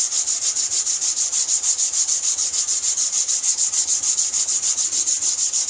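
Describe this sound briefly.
A waterstone rubbed rapidly back and forth on a sheet of sandpaper to flatten its face, which has worn hollow from sharpening: a steady, hissy scraping.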